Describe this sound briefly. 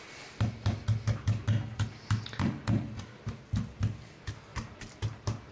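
Kitchen knife cutting through raw chicken leg quarters and knocking against a wooden cutting board.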